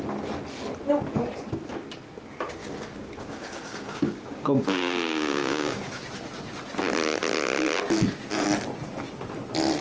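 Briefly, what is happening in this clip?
Baby blowing raspberries, buzzing her lips to imitate a race car engine.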